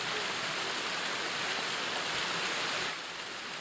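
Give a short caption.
Water rushing steadily down a small stone weir.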